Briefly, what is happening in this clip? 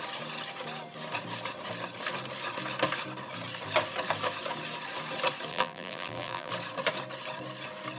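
Wire balloon whisk beating a thin egg and orange-juice mixture in a plastic bowl: a rapid, steady scraping and clicking of the wires against the bowl.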